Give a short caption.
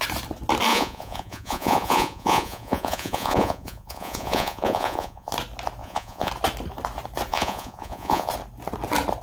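Hands untwisting wire twist ties and working small plastic pieces free from a cardboard backing card: irregular crinkling, rustling and small clicks.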